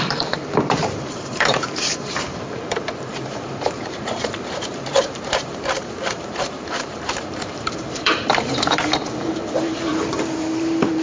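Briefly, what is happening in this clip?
Scattered clicks and light knocks of hard plastic under the hood as the air box, its intake duct and a wiring connector are unclipped and handled, with a few sharper snaps.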